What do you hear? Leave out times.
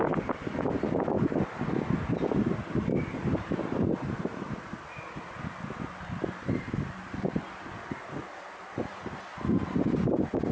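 Wind buffeting the camera's microphone in irregular gusts.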